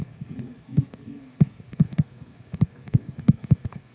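A stylus tapping and knocking against a writing surface while a word is written and underlined, about a dozen irregular taps with dull low thuds.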